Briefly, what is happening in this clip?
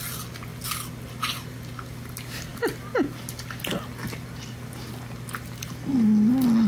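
Mini bull terrier biting and crunching pieces of raw apple.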